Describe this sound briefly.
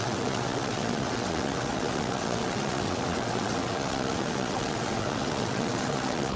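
Feather-and-down sorting machine running, its fans blowing air through the sorting chambers: a steady rushing noise over a low, even motor hum.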